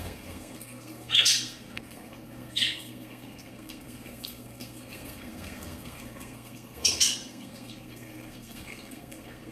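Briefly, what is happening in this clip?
Water trickling steadily from a bird-shower fountain onto lettuce in a bath tray, with a low steady hum underneath.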